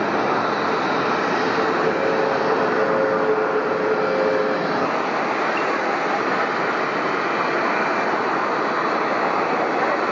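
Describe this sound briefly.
Steady rushing noise of jet airliner engines at the runway, holding at one level throughout.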